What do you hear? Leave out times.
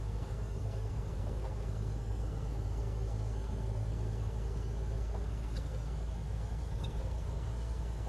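International 9300 truck's diesel engine idling steadily.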